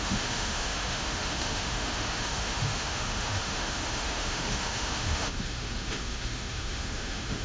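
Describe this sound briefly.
Pork belly and kimchi sizzling in fat on a stone-coated griddle pan.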